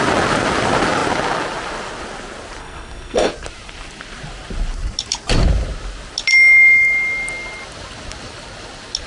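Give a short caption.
Steady rain falling.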